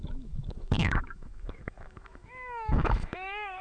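Pool water splashing hard against the camera as it breaks the surface, twice, and a young child's long high-pitched squeal that rises and then falls, from about two and a half seconds in.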